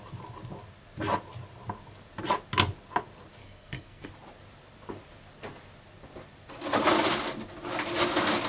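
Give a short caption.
Metal spoon knocking and scraping against a small stainless-steel saucepan as sugar is stirred while it melts for caramel, in scattered sharp clinks, two of them loud.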